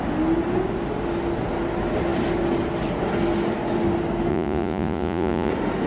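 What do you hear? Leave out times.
R46 subway train pulling out of the station, its traction motors whining and slowly rising in pitch over the rumble and clatter of the wheels.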